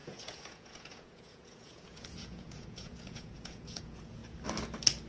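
A plastic blister pack of trading cards being handled and cut open with scissors: faint scattered clicks and rustles, then a louder run of snips and clicks near the end.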